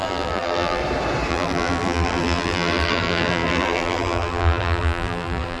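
Airbus A330-900's Rolls-Royce Trent 7000 turbofans running at takeoff thrust as the jet lifts off and climbs out: a loud, steady jet roar with a faint whine that falls in pitch as it passes.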